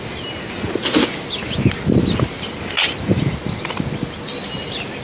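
Small birds chirping in short high notes, with a few soft rustles and thuds of clothing being handled and one sharp click about two and a half seconds in.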